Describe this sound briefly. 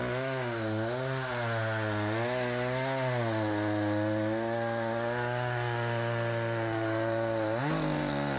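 Chainsaw running close by.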